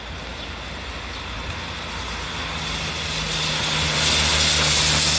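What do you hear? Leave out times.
Vehicles passing on a rain-wet road, tyres hissing on the wet surface with a low engine hum under the first.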